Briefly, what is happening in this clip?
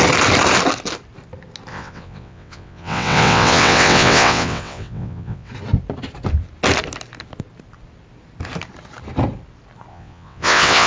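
Foil and plastic candy wrappers and fun-size packets crinkling and rustling as wrapped candy is tipped out of boxes onto a pile and stirred by hand.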